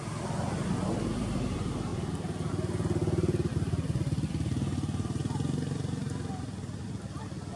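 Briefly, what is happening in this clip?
Motor vehicles passing on a road.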